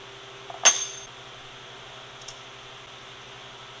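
A single sharp metallic clink with a brief high ring, about a second in, as steel knocks against steel at a metal lathe's chuck while stock is being set up in it. A fainter tick follows a little later, over a steady low hum.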